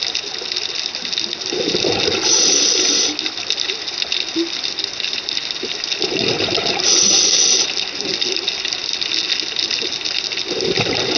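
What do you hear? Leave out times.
Scuba diver breathing through a regulator underwater.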